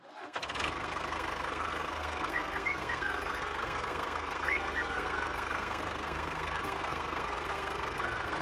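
A tractor engine runs steadily with a low, knocking chug, after a brief dropout near the start. Short, high, chirping whistles sound over it now and then.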